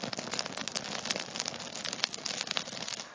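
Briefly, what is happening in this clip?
Small campfire of dry birch twigs catching light and crackling.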